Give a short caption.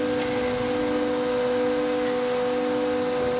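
Hydraulic power unit and roll drives of a CNC four-roll plate bending machine running with a steady whine, while the hydraulic side supports raise under program control.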